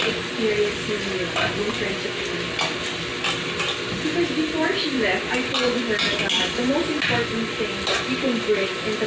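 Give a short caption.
Chicken pieces sizzling in a stainless steel pot as they are turned over with a metal utensil, with repeated sharp clicks and scrapes of metal on the pot over a steady frying hiss.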